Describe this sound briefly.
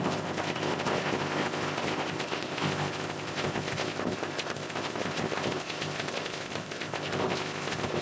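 Rain mixed with half-melted snow and graupel pattering steadily on a car's windshield, heard from inside the car.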